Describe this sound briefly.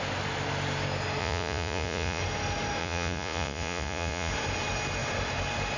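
Tractor engine running under steady load while a HitchDoc HDS8210 PTO-driven snowblower cuts through deep, hard-packed snow: a constant engine hum with a steady high whine over it from the blower.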